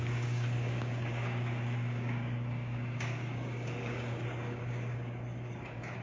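Electric garage door opener running as the overhead door rolls up: a steady motor hum with a few faint clicks, easing off slightly toward the end.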